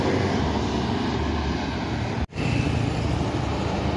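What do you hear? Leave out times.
An intercity coach passing close by, its engine and tyres making a steady rumble.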